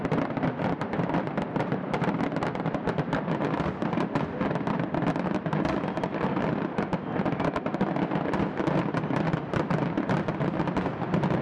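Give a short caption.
A dense barrage of aerial firework shells bursting in rapid succession.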